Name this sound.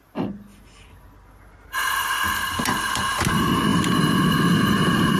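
gas stove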